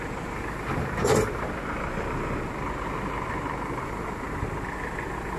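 JCB backhoe loader's diesel engine running steadily, with water rushing through the opened sluice gate. A single sharp, loud knock comes about a second in.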